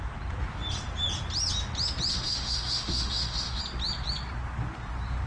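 A songbird singing a fast run of repeated high, arched notes, about four a second, starting about half a second in; a fainter run of similar notes follows near the end. A steady low rumble runs underneath.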